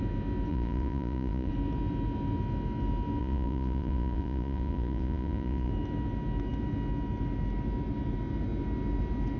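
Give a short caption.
Steady jet-engine roar of an Airbus A320 in its climb after takeoff, heard inside the cabin beside the engine, with a steady whine riding above the low rumble.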